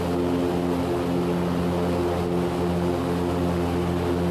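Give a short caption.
Airboat's engine and air propeller running steadily under way: a loud, even drone that holds the same pitch throughout.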